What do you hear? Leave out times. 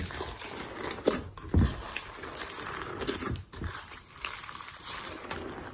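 Hands working sticky slime.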